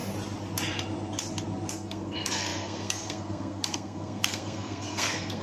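Steady electrical hum of a welding set with scattered sharp clicks as a stainless steel trolley shelf is tack-welded, and a louder rustling swell near the end.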